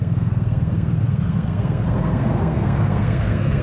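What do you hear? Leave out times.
Steady low rumble of a motor vehicle engine running, with a light hiss of noise over it.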